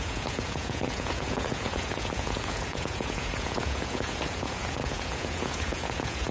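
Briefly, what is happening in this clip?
Steady rain falling, with many sharp hits of individual drops.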